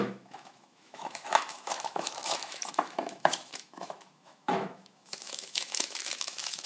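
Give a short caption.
Plastic shrink-wrap crinkling and tearing as it is peeled off a cardboard trading-card box.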